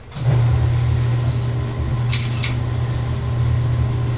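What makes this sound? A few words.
hair clippers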